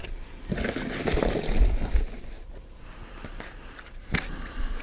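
Hands rummaging through a box of foam packing peanuts, rustling for a couple of seconds, then small cardboard knife boxes being picked up and handled, with a sharp tap about four seconds in.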